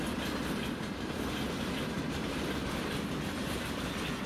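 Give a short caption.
Freight train of railway tank cars rolling past, the wheels running over the rails at a steady, even level.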